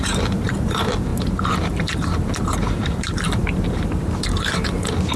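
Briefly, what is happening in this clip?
Close-up chewing of a breaded fried chicken gizzard: irregular crunchy clicks and crackles as the tough piece is worked in the mouth, over a low steady background hum.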